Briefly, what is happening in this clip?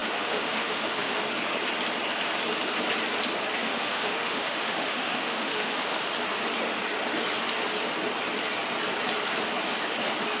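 Steady rush of running, splashing water, even and unbroken throughout.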